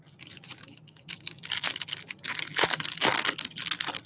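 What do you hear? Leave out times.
Baseball card pack being torn open and its cards handled.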